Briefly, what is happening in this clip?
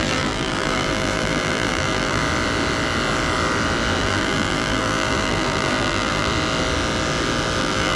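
Andis 2-speed electric dog grooming clipper running steadily with a constant hum, its blade shearing curly poodle fur on the leg.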